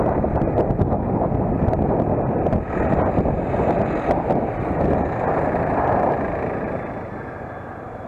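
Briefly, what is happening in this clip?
Motorcycle riding noise: heavy wind rush buffeting a helmet-mounted microphone over the engine, loud at road speed.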